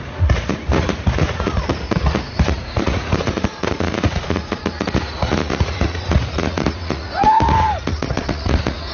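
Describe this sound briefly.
Fireworks display: a dense, continuous barrage of sharp bangs and crackles from bursting aerial shells.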